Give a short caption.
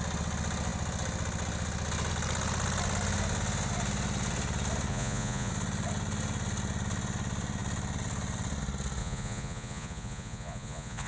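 Small tractor's engine running as it pushes snow with a front plow blade.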